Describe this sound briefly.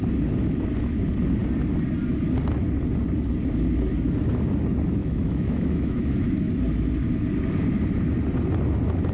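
Sightseeing train running along the line, heard from the passenger car: a steady rumble of wheels on rails, with a few faint knocks.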